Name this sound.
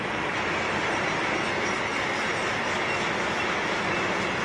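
freight train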